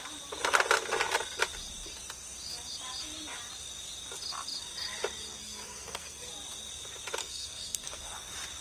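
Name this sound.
cricket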